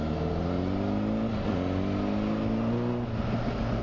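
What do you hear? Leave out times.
Honda sport-bike engine running under way.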